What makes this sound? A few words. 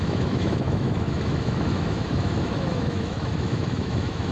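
motorcycle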